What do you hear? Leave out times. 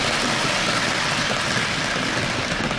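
N-gauge model of a JR West 221 series train running on the layout's track: a steady rushing noise of wheels and motor that swells and fades as the train passes.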